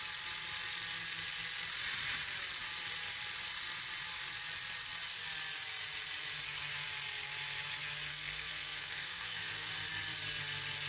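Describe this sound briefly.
Electric angle grinder running with a 120-grit flap sanding disc pressed against a steel axe head: a loud, steady motor whine over a grinding hiss, its pitch wavering slightly as the pressure on the disc changes.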